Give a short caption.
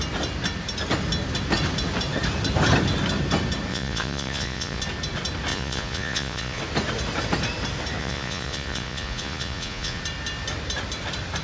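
Freight train of tank cars rolling through a level crossing, wheels clattering on the rails, while the crossing's Griswold mechanical bell rings on in quick, even strokes with a flat, dull tone, the bell being worn flat but still working.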